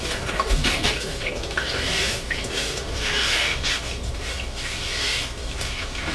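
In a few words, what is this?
water tap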